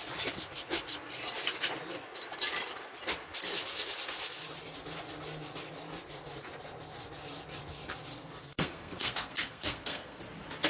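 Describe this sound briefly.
Metal parts of a clutch plate being rubbed and filed by hand, with repeated scraping strokes and scattered metallic clinks and taps.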